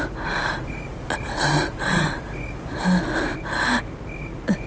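A woman breathing heavily and unevenly, shaken after a nightmare, with faint catches of voice in some breaths. There are two sharp clicks, one about a second in and one near the end.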